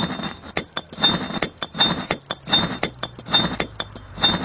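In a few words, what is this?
clinking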